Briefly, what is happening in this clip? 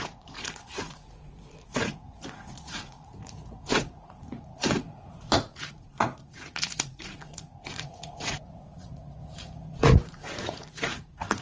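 Hands kneading, stretching and pressing a large grey beaded slime, making a run of irregular sticky pops, clicks and crackles.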